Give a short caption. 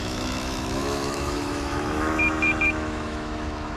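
Propeller and electric motor drone of a Great Planes Cherokee 46 RC plane in flight.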